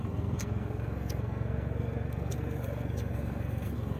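Small tractor engine running steadily, with light scrapes and a few sharp clicks from straw bales being handled on the trailer.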